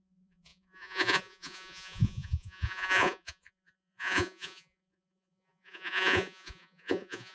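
A #7, 6 mm carving gouge, pushed by hand, slicing into mahogany while undercutting an edge. It makes about five short, crisp cutting scrapes with pauses between them, the loudest about three seconds in and again about six seconds in.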